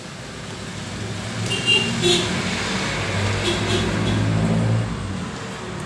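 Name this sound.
vehicle engine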